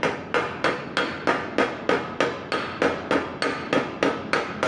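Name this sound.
hammer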